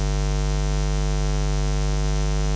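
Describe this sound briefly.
Steady electrical mains hum: a constant buzzing drone with many evenly spaced overtones and no change in level.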